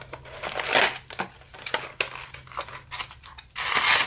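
A small cardboard advent-calendar box being opened by hand: a string of short paper-and-card rustles and clicks as the flaps are worked open, loudest about a second in, with another rustle near the end.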